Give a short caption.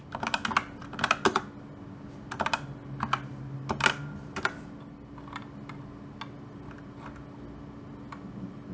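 Typing on a Razer BlackWidow V3 keyboard with silent yellow mechanical switches.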